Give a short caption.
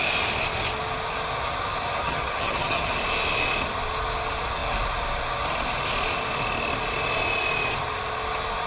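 Corded electric drill, clamped to a bench as a makeshift grinder, running continuously while the sharp end of a steel garage door spring hook is pressed against it to deburr it. A steady high motor whine with a grinding hiss, its pitch dipping slightly now and then as the steel is pushed against it.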